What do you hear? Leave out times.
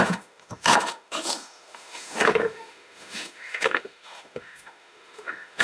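Kitchen knife slicing a whole onion on a wooden cutting board.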